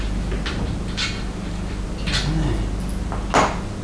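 A few sharp clicks and light knocks, the loudest about three and a half seconds in, as an angle grinder that is not running is handled against a wooden board, over a low steady hum.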